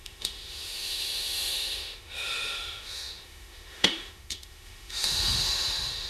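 Mahjong tiles clicking as a player draws from the wall and places tiles, with one sharp tile click about three and a half seconds in. Soft breathing sounds come in between the clicks.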